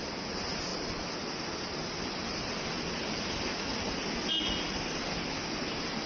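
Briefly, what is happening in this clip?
Steady rushing noise of a mountain stream (nala).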